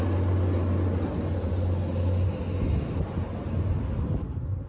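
Northern Ireland Railways CAF-built diesel multiple unit pulling past along the platform, its underfloor diesel engine giving a steady low drone. About halfway through the drone weakens and the sound fades as the train moves away.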